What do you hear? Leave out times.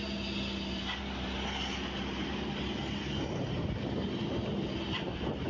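Motorcycle riding on a road: engine running with wind rushing over the microphone.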